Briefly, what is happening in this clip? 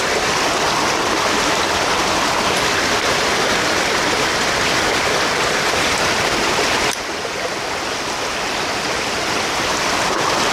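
A small rocky creek running over stones, a steady rushing of water.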